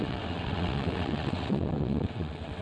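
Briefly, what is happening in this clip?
Tractor engine running steadily as it drives a paddy thresher.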